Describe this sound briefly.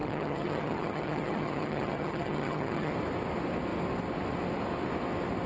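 Electric motor and pusher propeller of a Zephyr FPV flying wing running with a steady drone under heavy wind rush over the onboard camera's microphone.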